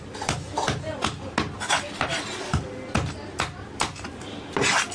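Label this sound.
knife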